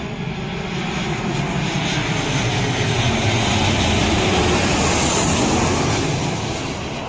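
Boeing 737 jet airliner on final approach with gear down, passing close: a loud jet engine rush and rumble that swells to its peak about four and a half seconds in, with a faint high whine, then fades as it goes past.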